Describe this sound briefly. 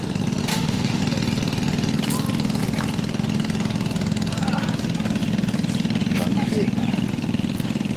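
An engine running steadily with a rapid, even pulse, under indistinct voices.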